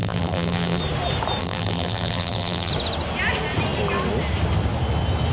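A horse's hooves at a walk on a soft dirt arena, with a steady low rumble underneath.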